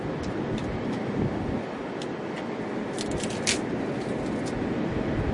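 Dry driftwood sticks clicking and knocking against each other as they are picked up and handled, a quick cluster of sharper cracks about three to four seconds in, over a steady rush of wind and surf.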